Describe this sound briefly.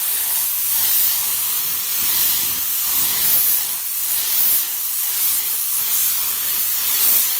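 Compressed-air paint spray gun hissing loudly as it sprays a textured bumper coating, the hiss rising and falling as the trigger is worked.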